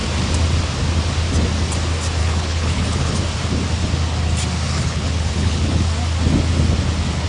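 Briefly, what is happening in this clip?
Wind buffeting the camcorder microphone at the lakeshore: a steady low rumble with a hiss over it.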